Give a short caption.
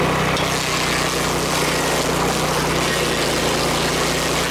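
Stump grinder running steadily under power, its engine drone overlaid with a dense noisy grinding hiss.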